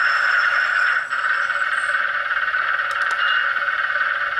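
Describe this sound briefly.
Recorded Class 108 diesel multiple unit engine sound played by a DCC sound decoder through an OO-gauge model's small speaker.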